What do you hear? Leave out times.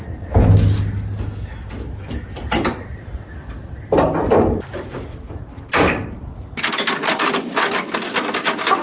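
Hands-on work at the front of a Nissan D21 pickup: the hood is opened and the grille is worked loose, giving scattered clicks and knocks.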